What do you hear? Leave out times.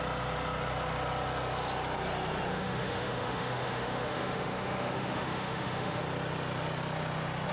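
Huter SGC 6000 snow blower's petrol engine running steadily, freshly started warm.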